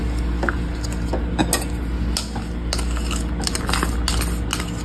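Chopped onion tipped from a small glass bowl onto soft vada batter, with several sharp glassy taps as the bowl is knocked and tapped to shake out the last pieces. The loudest tap comes about two and a half seconds in, over a steady low hum.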